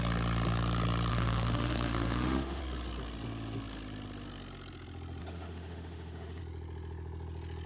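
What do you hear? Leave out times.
Diesel tractor engine running hard and steady under load as it drags a disc plough through the soil.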